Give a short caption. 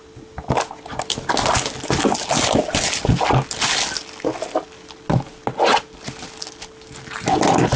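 Plastic shrink-wrap crinkling and tearing and cardboard rustling as a sealed trading-card hobby box is cut open and unwrapped, in irregular bursts of handling noise with short pauses between, over a faint steady hum.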